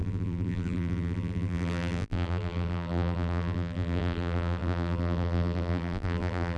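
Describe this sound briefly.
Sport motorcycle engine running with wind noise while riding, in several edited clips.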